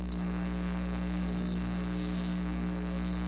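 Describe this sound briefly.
Steady electrical mains hum in the wired microphone's audio line: a constant buzz of many even overtones, with the level dipping briefly a few times.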